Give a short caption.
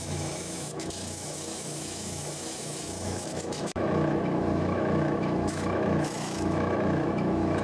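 Benchtop oscillating spindle sander running with a steady motor hum, its sanding drum grinding against the edges of round holes cut in a plywood board.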